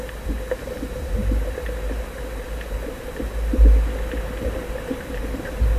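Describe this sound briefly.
Underwater sound picked up through an action camera's waterproof housing: a low, steady rumble of moving water.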